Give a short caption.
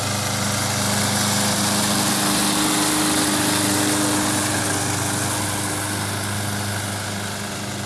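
Small petrol engine of a walk-behind rotary lawn mower running steadily with no one at the handle. Its level swells and fades gently as it moves nearer and farther while circling on its tether.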